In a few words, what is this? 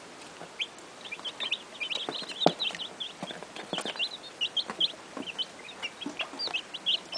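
chicks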